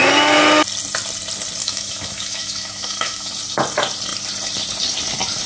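Oil frying faintly in a stainless steel pot, with a few sharp clicks of the spatula against the pot. A louder sound cuts off abruptly about a second in.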